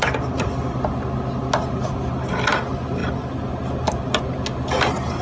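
Weather Pack connector terminal pins pushed into the plastic housing, giving about half a dozen little clicks as they seat all the way. A steady low hum runs underneath.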